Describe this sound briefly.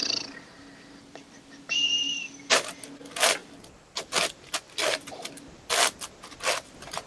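Moyu 15x15 puzzle cube being turned by hand.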